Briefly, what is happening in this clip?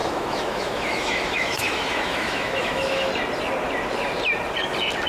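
Birds chirping and twittering in the background, with a few short lower calls.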